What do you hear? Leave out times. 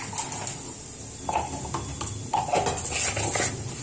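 Cumin seeds sizzling in hot oil in a kadhai, a steady faint hiss.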